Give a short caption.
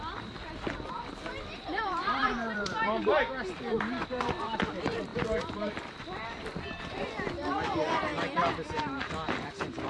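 Several children and adults talking and calling out at once, with scattered clicks and knocks and a faint steady high tone underneath.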